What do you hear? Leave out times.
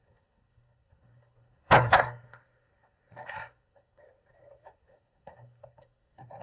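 Pliers and small RC shock parts being handled on a tabletop: scattered light clicks and taps.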